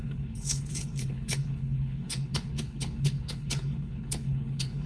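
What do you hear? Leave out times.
Small metal clicks and light rattles of a challenge lock's body and parts being handled and taken apart by hand, scattered irregularly throughout, over a steady low hum.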